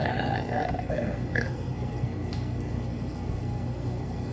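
A person's drawn-out vocal sound for about a second and a half, sliding lower at the end, then a steady low background hum.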